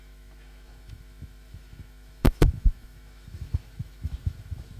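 Steady electrical mains hum in a PA or recording chain, broken about halfway by a sharp double knock, the loudest sound, followed by a run of soft, irregular low thumps.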